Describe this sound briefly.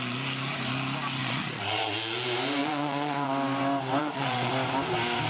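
Cross-country rally 4x4 engines driven hard on dirt tracks, revving up and down through gear changes.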